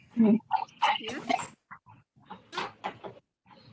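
Short, indistinct voice sounds over a video call's audio, a few quick bursts in the first two seconds and fainter ones after, none forming clear words.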